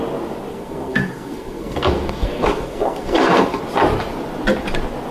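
Several scattered knocks and clicks, like doors or things being handled, with the loudest cluster a little past halfway.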